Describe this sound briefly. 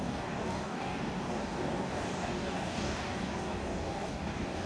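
Steady low engine drone with a constant hum from a large container ship's machinery as the ship passes close by.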